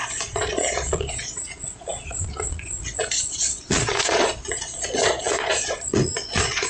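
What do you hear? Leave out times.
Dry cement balls being crumbled and squeezed by hand in a basin of loose cement powder: soft crunching and sifting of powder, broken by sharp cracks as harder lumps give way.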